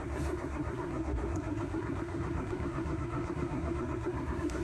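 Starter motor cranking the Daewoo Matiz's 0.8-litre three-cylinder engine on a cold start, with a steady, even chugging rhythm. The engine does not catch: it is reluctant to start after standing for several days.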